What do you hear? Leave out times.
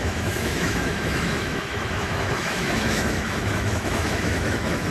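Freight cars of a trash train rolling past close by: a steady loud rumble of steel wheels on rail, with irregular clacks as the wheels cross rail joints and a faint thin wheel squeal.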